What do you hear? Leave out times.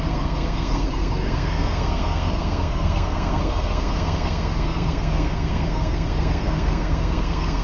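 Inboard boat engine idling steadily, heard close up from the open engine hatch.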